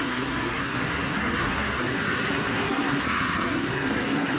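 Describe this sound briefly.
German two-tone siren on a Mercedes-Benz Sprinter ambulance, alternating between two notes.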